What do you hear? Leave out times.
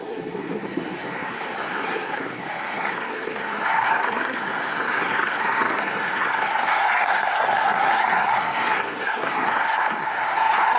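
Eurocopter AS365 Dauphin twin-turbine helicopter flying low: rotor noise with a steady whine from its turbines and enclosed fenestron tail rotor.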